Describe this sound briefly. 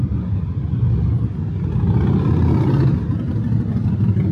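Motor traffic passing close by.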